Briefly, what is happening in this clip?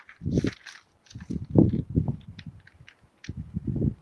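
Writing on a board during a maths lecture: short scratchy clicks and taps, with several low muffled sounds between gaps.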